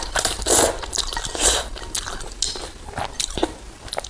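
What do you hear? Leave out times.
Close-miked eating sounds of noodles in broth: slurping, chewing and wet mouth smacks in quick irregular bursts.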